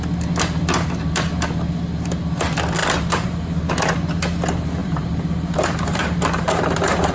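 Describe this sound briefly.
Irregular metallic clicks and clacks of O gauge aluminium passenger cars being handled on three-rail track, over a steady low hum.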